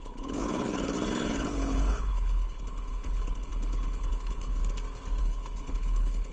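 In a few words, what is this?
dirt bike engine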